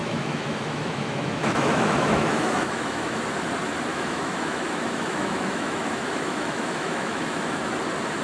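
Steady rushing airflow noise inside an airliner flying at cruise altitude, with a louder, brighter stretch of about a second near one and a half seconds in.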